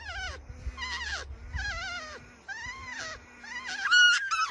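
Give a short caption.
Marmots calling: a run of about seven short, whiny calls that waver up and down in pitch, one after another.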